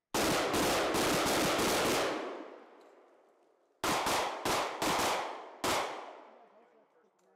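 A line of shooters firing pistols on command. A rapid volley of overlapping shots lasts about two seconds, then after a pause comes a sparser string of about half a dozen shots, each ringing out and echoing.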